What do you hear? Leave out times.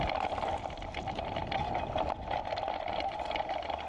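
Mountain bike rolling fast down a loose gravel and dirt track: knobby tyre crunching over stones, with steady rushing noise and frequent small rattles.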